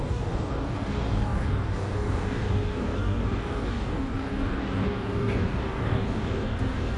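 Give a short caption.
An engine running steadily: a continuous low rumble with a faint steady hum above it, and a couple of light clicks late on.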